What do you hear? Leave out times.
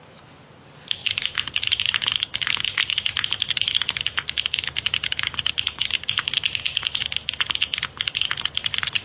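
Typing on a SingaKBD Unikorn R2.2 custom 60% mechanical keyboard with lubed PrimeKB Alpaca linear switches on 70 g springs, a carbon fibre plate and GMK keycaps.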